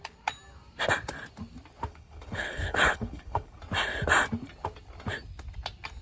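Hand-tool work on a small diesel engine block: scattered metallic clicks and taps, with three short rasping strokes about a second and a half, two and three and a half seconds in.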